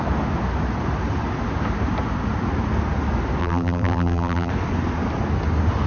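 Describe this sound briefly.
Steady motor-traffic noise from cars on the bridge roadway, a continuous low rumble and hiss.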